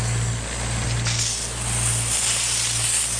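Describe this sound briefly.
Steady low engine hum of a truck-mounted sealcoat spray rig running, with the hiss of a hand spray wand jetting liquid under pump pressure.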